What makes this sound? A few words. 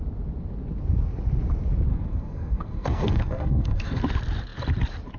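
wind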